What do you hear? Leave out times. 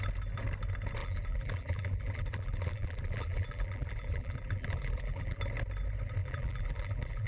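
Steady wind rumble buffeting the ride camera's microphone, mixed with the tyre and frame rattle of a mountain bike ridden fast over a rocky dirt trail.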